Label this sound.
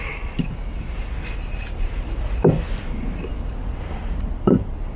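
knock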